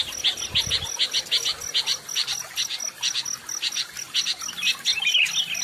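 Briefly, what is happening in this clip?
An insect chirping in a steady, rapid, even pulse, with birds chirping over it and calling more loudly now and then.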